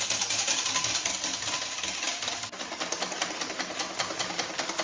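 Double cream being whisked by hand with a wire balloon whisk in a stainless steel bowl: a fast, steady run of clicks as the wires strike the metal bowl, over the swish of the cream. The cream is thickening as it whips.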